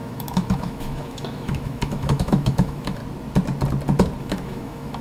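Typing on a computer keyboard: a quick, irregular run of keystrokes starting about half a second in and stopping about four and a half seconds in.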